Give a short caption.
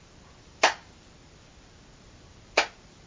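Two single hand claps, sharp and separate.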